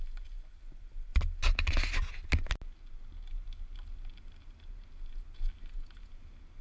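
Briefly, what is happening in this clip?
Jupiter Atlas HD mountain bike ridden over a dirt trail, heard from a camera on the rider: a steady low rumble of wind on the microphone and tyres on the ground, with scattered clicks and rattles from the bike.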